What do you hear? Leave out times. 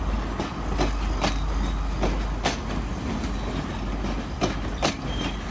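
Sri Lanka Railways S14 and S8 diesel multiple unit running past.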